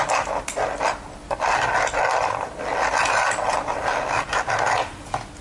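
Plastic gears and valve train of a 3D-printed V-twin model engine rasping and clicking as the engine is turned over by its hand crank, the sound swelling and fading roughly once a second.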